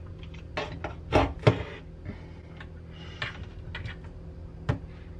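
A caulk scraper tool scraping and knocking along the caulk line at the edge of a stainless steel kitchen sink while old caulk is being removed: irregular sharp clicks and short scrapes, over a steady low hum.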